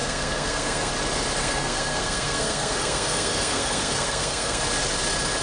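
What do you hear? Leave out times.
Cabin noise inside a city bus: the engine runs under a constant thin high whine.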